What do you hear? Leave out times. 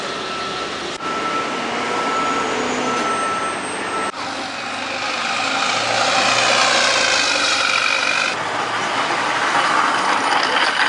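City street traffic noise, changing abruptly several times where shots are cut together.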